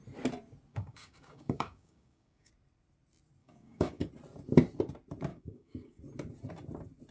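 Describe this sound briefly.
Metal lid of a computer power supply case being pushed and pressed into place, with sharp metallic clicks, knocks and scraping.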